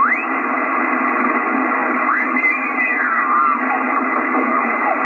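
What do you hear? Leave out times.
Icom IC-756PRO II transceiver receiving 40-metre band noise in lower sideband as the tuning dial is turned.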